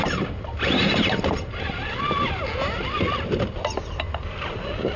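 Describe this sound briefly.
Electric motor and drivetrain of a Traxxas Summit 4x4 RC truck whining as it crawls over boulders, the pitch rising and falling with the throttle. Scattered knocks of tyres and chassis on rock.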